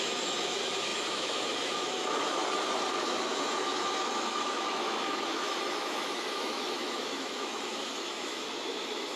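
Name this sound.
diesel locomotive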